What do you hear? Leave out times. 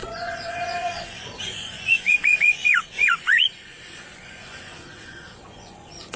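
Caged bimoli songbird singing bouts of rapid, sharply sweeping whistled notes.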